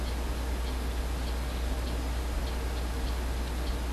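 Steady low electrical hum with hiss in the background of the recording, and a few faint ticks.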